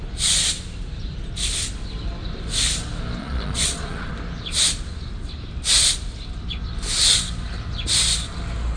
中崙溪南三元宮, Xinfeng Township - Sweeping voice
In the square of the temple, Birds sound, The motorcycle starts, Sweeping voice, The plane flew through
Hsinchu County, Xinfeng Township, 竹6鄉道43號